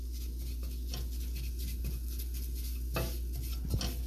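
A utensil stirring and scraping a roux of flour, melted butter and oil around the bottom of a pot on low heat, working the flour into the fat. A couple of stronger scrapes come a little past three seconds in.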